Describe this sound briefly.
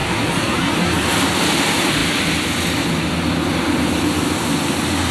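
Steady wash of choppy sea and wind buffeting the microphone, with a low motor drone underneath.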